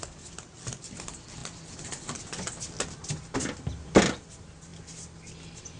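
Scattered light clicks and knocks from a handheld phone being moved about, with a louder thump about four seconds in.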